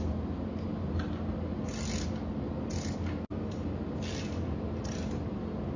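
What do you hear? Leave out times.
A hand socket ratchet clicking in a dozen or so short strokes, with a brief pause near the two-thirds mark, as it runs down the bolts of a timing chain tensioner on a VQ37VHR cylinder head.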